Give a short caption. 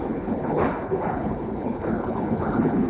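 R68A subway train rolling past along the platform as it pulls into the station: a loud, steady rumble and rattle of steel wheels on the rails.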